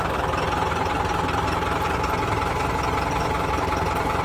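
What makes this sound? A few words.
engine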